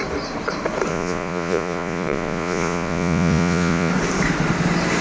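Scattered light clicks and taps from a plastic wiring connector and headlight bulb holder being handled, over a low steady hum that comes in about halfway through.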